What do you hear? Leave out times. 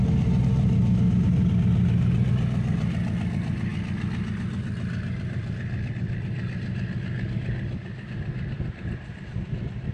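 WDG-6G diesel locomotive under full throttle, its engine growing louder as it approaches and passes.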